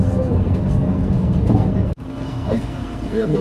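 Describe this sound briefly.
Steady rumble of a bus's engine and road noise heard from inside the passenger cabin.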